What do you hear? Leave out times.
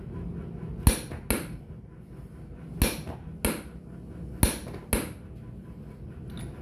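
Click-type torque wrench set to 330 Nm, pulled on a bolt.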